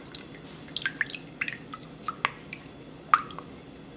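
Wooden spoon stirring a thin liquid sauce in a glass bowl, with small irregular splashes and clicks.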